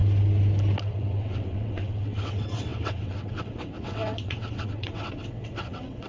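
Handling noise on a phone's microphone: one sharp click about half a second in, then scraping and rustling. A steady low hum underneath fades after the click.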